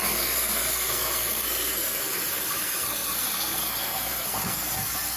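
Toilet flushing on a test after a new flapper and fill valve were fitted: the tank drains past the flapper, then a steady rush of water as the new fill valve refills the tank. The repaired toilet is working properly.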